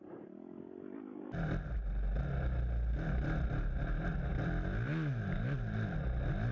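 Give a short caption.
Four-stroke single-cylinder Honda off-road dirt bike engine revving up and down repeatedly while riding a bumpy trail.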